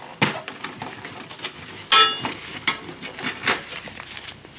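Plastic clicks and light knocks of SATA cable connectors being unplugged from a Dell OptiPlex 7010 motherboard and the cables handled, with three sharper clicks spread over a few seconds and faint ticks between them.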